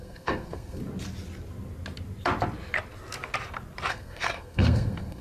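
Handling noises of a plastic bottle and glassware: scattered clicks and light knocks, including the bottle's cap being worked by hand, over a faint low hum.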